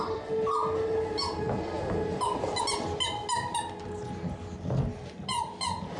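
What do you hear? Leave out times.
Squeaky rubber dog toys being chewed by American bully dogs: many short, high squeaks in quick runs.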